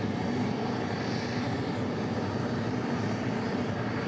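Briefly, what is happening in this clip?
Dassault Falcon 50 business jet's Honeywell TFE731 turbofan engines running steadily at idle: an even jet noise with a thin high whine held at one pitch.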